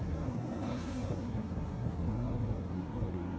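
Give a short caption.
Motorcycle engine running at a steady cruise, its drone mixed with wind and tyre noise on a wet road.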